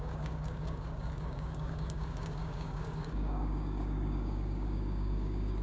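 A fishing boat's engine running with a steady low hum. About three seconds in it switches abruptly to a louder, deeper drone.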